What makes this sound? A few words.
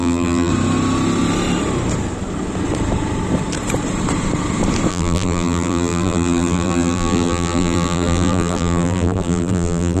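motorcycle engine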